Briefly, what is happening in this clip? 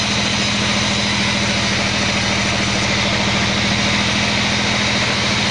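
Band sawmill running steadily while its blade rips lengthwise through a kenanga log: a constant low machine drone under the even noise of the blade cutting through the wood.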